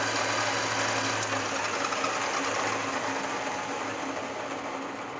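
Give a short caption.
Standard Modern 11 x 20 engine lathe's spindle running with a steady whir.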